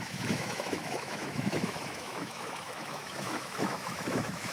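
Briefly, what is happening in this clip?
Water rushing and splashing along the hull of a small one-man sailing dinghy under way, with wind buffeting the microphone.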